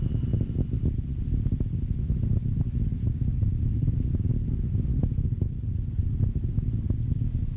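Atlas V rocket in powered flight: a steady low rumble with faint scattered ticks.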